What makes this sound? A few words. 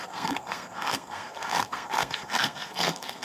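knife cutting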